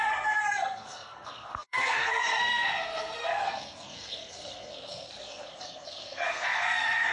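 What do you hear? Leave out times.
Several gamefowl roosters crowing one after another, the crows overlapping into a near-continuous chorus.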